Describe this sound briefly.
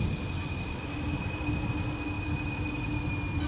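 Road traffic: motor vehicles running close by, mixed with wind noise that fades steadily as the bicycle slows.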